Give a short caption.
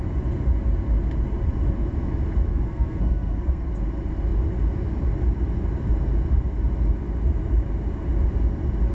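Cabin noise of a Boeing 737-800 taxiing: a steady low rumble from its CFM56 engines at taxi power and the airframe rolling over the taxiway, with faint steady whine tones on top.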